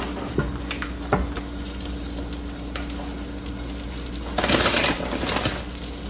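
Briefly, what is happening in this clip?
Plastic bag of shredded cheese crinkling as it is handled, with scattered small clicks.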